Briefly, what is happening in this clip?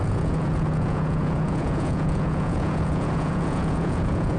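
Motorcycle V-twin engine running at road speed under loud wind rush; the engine note steps up and down a few times as the speed changes.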